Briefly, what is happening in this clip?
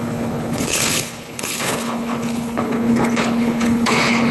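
MIG welder stitch-welding a steel hinge strip to a rusty steel truck bonnet panel.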